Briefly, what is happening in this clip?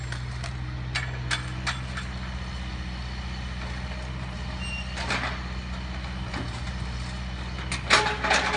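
Compact excavator's diesel engine running steadily, with scattered crashes and clatters of mobile-home demolition debris as the bucket digs into and drops rubble.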